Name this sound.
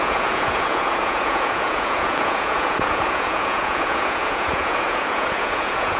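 background noise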